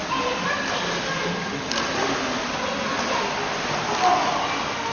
Český Krumlov, Tschechische Republik - Schwimmhalle
Český Krumlov, Tschechische Republik, Schwimmhalle
12 August 2012, 19:45